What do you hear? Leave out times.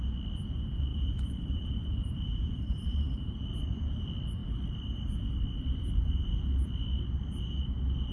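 Night grass insects, crickets, trilling without a break at one steady high pitch, with a faint regular ticking higher up and a low rumble underneath.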